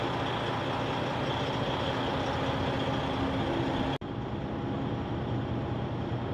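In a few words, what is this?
truck engine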